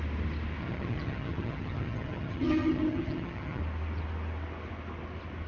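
Tarumi Railway single-car diesel railcar pulling away, its engine a steady low drone, with one short horn blast, under a second long, about two and a half seconds in.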